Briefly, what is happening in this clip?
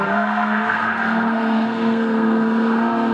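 Dodge Charger engine revving up and held at high, steady revs while the rear tyres spin in a donut.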